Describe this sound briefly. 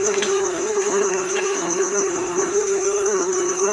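Crickets chirping in a steady high trill, over a steady low hum, with a few faint clicks.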